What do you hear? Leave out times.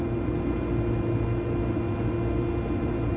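Steady mechanical drone with a constant low hum, typical of rooftop HVAC equipment running.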